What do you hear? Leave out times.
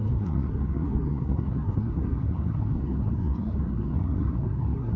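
Cabin noise of a Boeing 737 MAX 8 descending on approach, heard from a window seat over the wing. It is a steady low rumble of airflow and its CFM LEAP-1B engines, with a faint steady hum above it.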